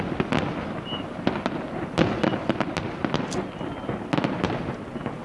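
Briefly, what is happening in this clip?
Aerial fireworks shells bursting in quick, irregular succession.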